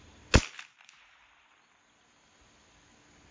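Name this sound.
rifle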